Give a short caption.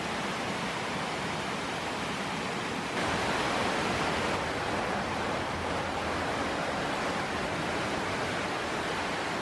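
Mountain stream rushing loudly over rocky cascades and rapids as a steady white-water noise.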